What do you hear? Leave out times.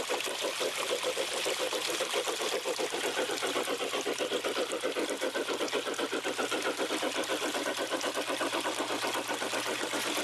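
G-scale model train rolling over a metal girder bridge and trestle, its wheels clattering quickly and steadily on the track, with a small garden stream trickling below.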